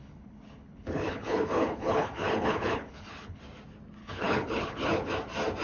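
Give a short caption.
A hand sanding block rubbing back and forth over the fiberglass patch on an epoxy windsurf board's nose. It goes in runs of quick, even scraping strokes with short pauses between. The edge of the fresh glass is being scuffed and brought to the board's curve, ready for filler.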